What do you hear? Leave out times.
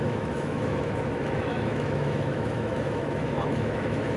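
Steady drone of an Austal high-speed ferry's engines and KaMeWa waterjets running at speed, heard inside the passenger cabin: a low hum with a thin steady whine above it.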